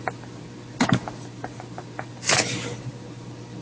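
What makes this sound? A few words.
computer clicks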